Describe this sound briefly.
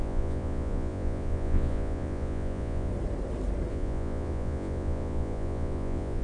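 Steady low background rumble of room noise.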